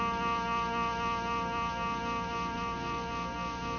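Soft background underscore: one chord held steady, with no change in pitch or loudness.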